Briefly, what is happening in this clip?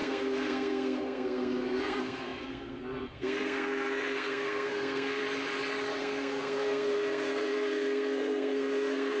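Steam engine's whistle blowing long, loud blasts, sounding a chord of several steady tones at once over the hiss of escaping steam. There are four blasts.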